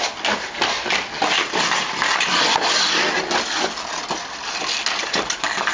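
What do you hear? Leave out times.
Ice skate blades scraping and carving across rink ice, with frequent sharp clacks of a hockey stick working a puck on the ice.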